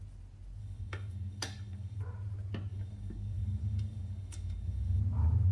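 Scattered small metallic clicks and ticks of hands fitting a split pin through the brake torque arm nut and bolt, a few separate clicks a second or more apart, over a low hum that swells near the end.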